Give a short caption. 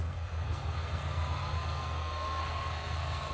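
Heat gun blowing hot air over freshly poured epoxy resin to bring out cells.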